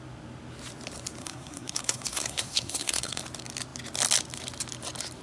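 Plastic cello-pack wrapper of a Panini Prizm trading-card pack crinkling and tearing as it is worked open by hand. The crackling starts about a second in, with a few louder rips about four seconds in.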